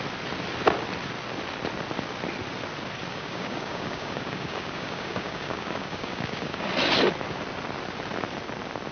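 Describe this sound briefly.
Steady hiss of an old film soundtrack.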